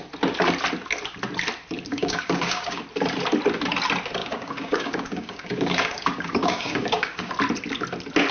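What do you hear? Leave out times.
A cornmeal, sugar and hot-water mash being stirred by hand with a stick in a plastic cooler, the liquid sloshing and splashing in an irregular rhythm as the sugar is worked into solution.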